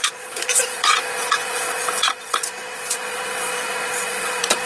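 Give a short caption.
Wooden pallet parts being handled on a workbench: irregular knocks and clatters of pine boards and the plywood deck being moved and set down, with scraping and rubbing of wood between them.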